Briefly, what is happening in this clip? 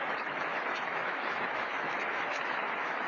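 Crowd applauding steadily, a dense patter of many hands.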